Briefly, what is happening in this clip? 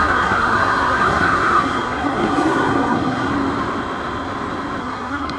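Yamaha sport bike's engine pulling hard under acceleration, its pitch climbing, with wind rushing over the rider-mounted microphone.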